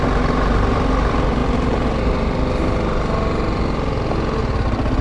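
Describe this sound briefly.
BMW G310GS's single-cylinder engine running steadily as the motorcycle is ridden along a rough gravel and rock track.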